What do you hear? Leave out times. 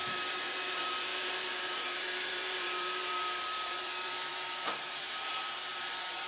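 iRobot Roomba robot vacuum running on a tile floor: a steady whirring hum with a high whine held throughout, and a few light knocks along the way.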